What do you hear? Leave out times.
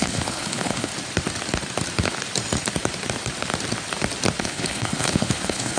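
Steady rain, heard as a haze of many fine drop ticks.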